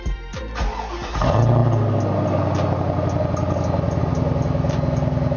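Cold start of a Mercedes car engine: it fires about one and a half seconds in with a brief flare in level, then settles into a steady idle, which stops abruptly near the end.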